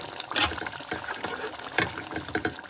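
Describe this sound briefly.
Food sizzling in a hot frying pan.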